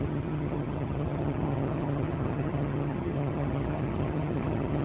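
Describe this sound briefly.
Ocean surf breaking with wind buffeting the microphone: a steady, even rush of noise with no distinct events.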